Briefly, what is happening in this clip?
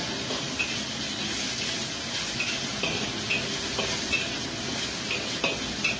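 Metal spatula stirring and scraping egg and chicken pieces around a wok.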